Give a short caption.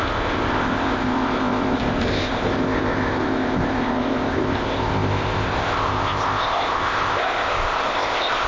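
Steady rush of flowing river water, a dense even noise with no pauses or sudden events.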